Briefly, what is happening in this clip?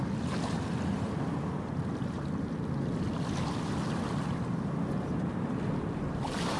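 Ocean surf washing onto a beach: a steady low rumble of water.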